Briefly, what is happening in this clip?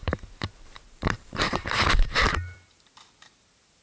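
Handling noise of an action camera being moved and set down.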